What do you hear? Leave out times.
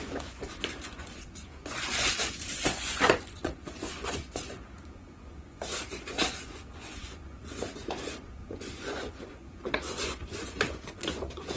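A package being unwrapped and handled: irregular rustling, crinkling and tearing of packaging.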